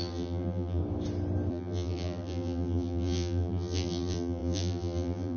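Steady low hum with faint, scattered small clicks and rustles of hands working food at a kitchen counter.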